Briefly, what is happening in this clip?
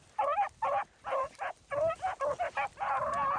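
Beagles baying, a quick run of short barks and bawls from hounds trailing a rabbit.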